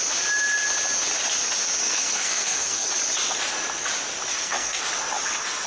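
Steady high-pitched insect chorus, with scattered crackles and rustles in the dry leaf litter as collared peccaries forage, and one short whistled note about half a second in.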